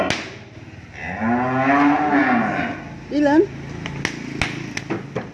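Cattle mooing: a call fades out just after the start, then a long moo from about one and a half seconds in to three seconds, and a short wavering call just after. Sharp knocks come near the start and several times in the second half.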